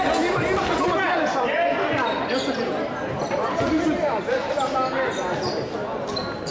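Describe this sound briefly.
Players' voices calling and talking in a large echoing sports hall, with a handball bouncing on the wooden court floor.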